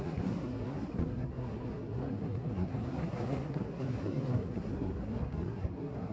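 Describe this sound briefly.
Strong wind blowing across the camera microphone: a loud, steady rush of low buffeting noise that rises and falls slightly.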